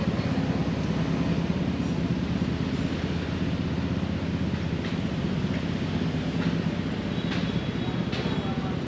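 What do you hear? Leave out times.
Steady city street traffic noise, the rumble of motorbikes and cars running by close at hand.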